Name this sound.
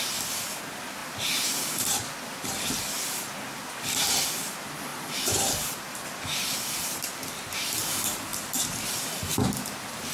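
hand stroking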